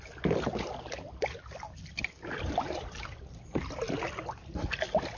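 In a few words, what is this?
kayak paddling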